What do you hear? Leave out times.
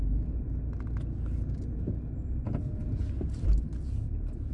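Car driving slowly on a rough street, heard from inside the cabin.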